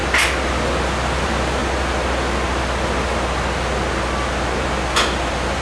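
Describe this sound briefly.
CNC machining centre running after its program is started: a steady even hiss over a low hum.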